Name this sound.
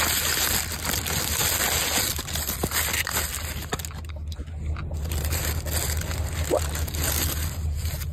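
paper wrapper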